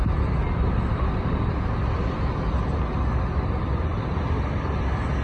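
Steady low outdoor rumble with no distinct events, the kind of background made by traffic or wind around a phone microphone.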